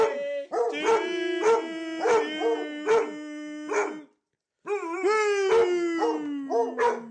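Two basset hounds howling together in long drawn-out howls, with quick short barks repeating under them. The sound breaks off for half a second about two-thirds through, then a long howl slides slowly down in pitch.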